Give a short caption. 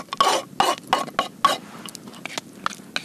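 Kitchen knife chopping green onions on a wooden cutting board.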